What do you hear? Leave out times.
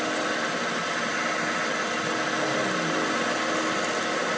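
Lathe running, its tool bit taking cuts on the worn conical tip of a live center that spins against a bar held in the chuck.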